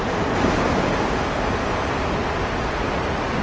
幸福沙灣, North Dist., Hsinchu City - at the beach
Beach, Waves, Zoom H2n MS+XY